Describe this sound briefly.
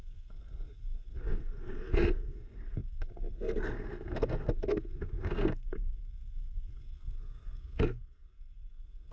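River water heard through a submerged camera: a steady low rumble with irregular bursts of rushing, sloshing noise and a few sharp knocks.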